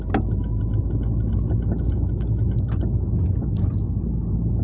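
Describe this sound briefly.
Inside a moving car.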